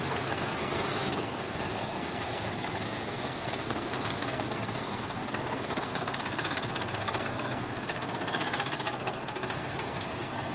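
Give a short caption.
A column of T-72-type main battle tanks driving past on asphalt: heavy diesel engines running and steel tracks clanking and rattling over the road, loud and steady.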